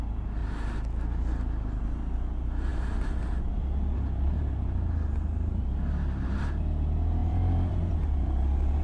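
Honda Monkey's single-cylinder four-stroke engine running as the bike rides along the road, under a steady low rumble of wind on the microphone.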